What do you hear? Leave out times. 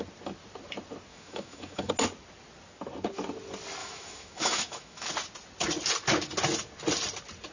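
A teething Chihuahua–Jack Russell mix puppy gnawing on a plastic pet carrier: irregular small clicks and scrapes of teeth on plastic.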